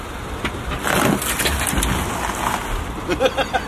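Small hatchback car driving down off a grass bank onto gravel, its tyres crunching over the gravel, with a run of short, quick pitched sounds near the end.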